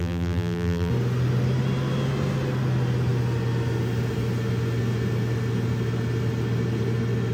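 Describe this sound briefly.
Boom truck's diesel engine running.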